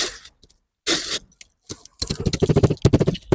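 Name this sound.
pipe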